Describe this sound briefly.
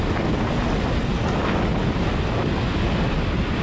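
Steady, heavy wind noise rumbling on a GoPro Hero 7 Black's microphone, mounted on a scooter riding at speed, with road noise underneath.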